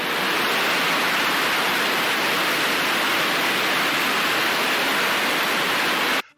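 Recorded waterfall sound: a loud, steady rush of falling water that starts abruptly and cuts off suddenly about six seconds in.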